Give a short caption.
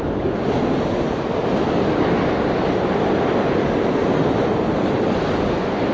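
Ocean surf washing onto a beach, a steady rush that swells and eases slowly, with wind on the microphone.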